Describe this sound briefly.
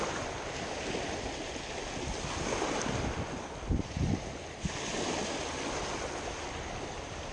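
Small waves breaking and washing up a sandy shore, the surf rising and falling, with wind buffeting the microphone in low thumps.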